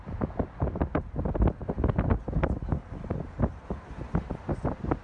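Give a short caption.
Wind buffeting the microphone in dense, irregular gusts over the road noise of a car driving along city streets.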